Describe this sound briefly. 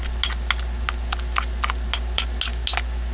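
A metal spoon stirring thick plaster of Paris paste in a glass bowl: quick, irregular clinks of the spoon against the glass.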